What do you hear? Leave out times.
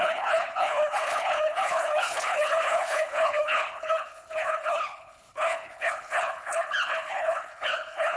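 A pack of rabbit hounds baying and yipping continuously on a rabbit's trail, several voices overlapping.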